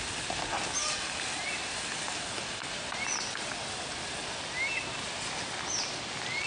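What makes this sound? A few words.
bird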